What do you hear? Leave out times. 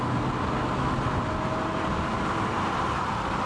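A car driving at motorway speed, heard from inside the cabin: steady road and wind noise with an engine hum that shifts in pitch a couple of times.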